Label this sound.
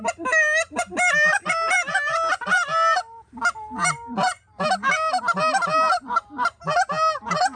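goose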